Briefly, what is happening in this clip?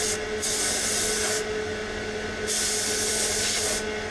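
Compressed-air spray gun hissing as it sprays a coat of clear lacquer, the trigger let go for a moment many times between passes.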